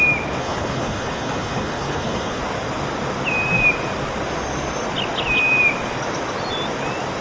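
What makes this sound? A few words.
warbler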